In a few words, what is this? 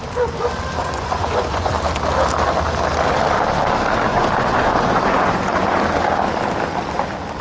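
fire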